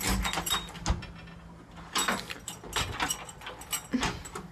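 Scattered short knocks and clicks, about eight or nine of them, from handling and moving about, with a door among them.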